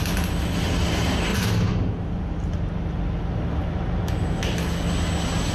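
Makita cordless impact driver running, driving hex-head wood screws through an E-track rail into a trailer's composite wall panel, with a loud sharp burst about one and a half seconds in.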